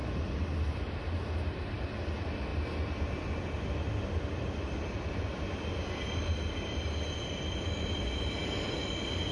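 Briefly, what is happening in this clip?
A New York City subway R160B train running, with a steady low rumble of wheels on track heard from inside the car.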